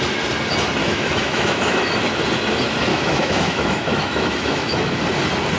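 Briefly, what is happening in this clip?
Freight cars of a long mixed train, covered hoppers and tank cars, rolling past with steady wheel-on-rail noise.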